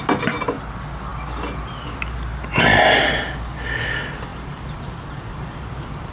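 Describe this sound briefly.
Glaze-fired stoneware pots clinking against each other and the kiln shelf as they are handled and lifted out of the kiln.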